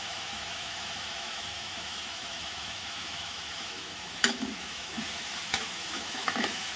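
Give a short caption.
Onions, green chillies and flat beans sizzling in hot oil in an aluminium pot.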